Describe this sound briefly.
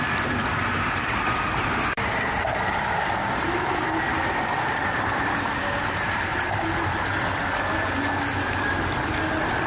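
Steady rumbling background noise with a thin high steady whine, and a few small clicks and taps of mussel shells being handled.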